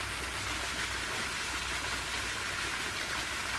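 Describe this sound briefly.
Fountain jets splashing into a pond: a steady hiss of falling water.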